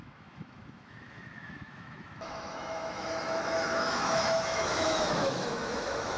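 Airbus A320neo jet engines passing low overhead on approach, a loud jet whine with a steady tone that dips in pitch as it goes past. The first couple of seconds hold a fainter engine sound from the aircraft on the runway, cut off abruptly by the loud jet noise about two and a half seconds in.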